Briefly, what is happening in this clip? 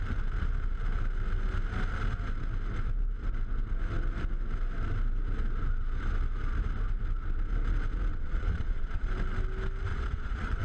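Wind buffeting an outside-mounted microphone on a hatchback at track speed, with tyre and road rumble. The car's engine note rises and falls faintly underneath as it accelerates and shifts.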